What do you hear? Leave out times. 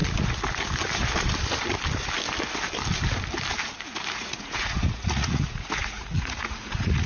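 Footsteps crunching irregularly on a gravel track, with wind rumbling on the microphone.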